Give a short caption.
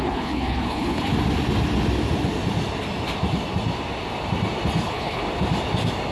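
A freight train passing close by, its wagon wheels clacking over the rail joints in quick repeating groups of knocks.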